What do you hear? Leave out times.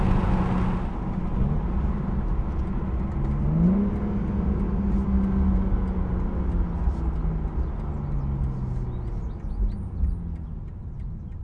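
BMW G80 M3's twin-turbo inline-six under way.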